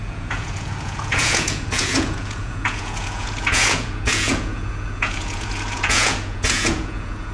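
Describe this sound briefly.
Automatic vertical form-fill-seal pouch packing machine running through its cycle.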